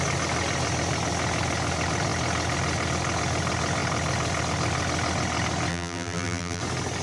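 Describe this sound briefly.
Nissan SD33-T six-cylinder turbo diesel engine idling with a steady diesel clatter, heard close up in the open engine bay.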